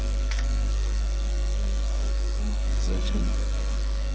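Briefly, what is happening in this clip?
Steady, loud electrical mains hum in the recording, a low buzz with hiss over it, with a few faint clicks.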